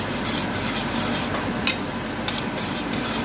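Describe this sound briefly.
A metal spoon stirs a boiling sugar glaze in a stainless steel saucepan, with frequent light clicks and scrapes of the spoon against the pan over steady bubbling and a low background hum.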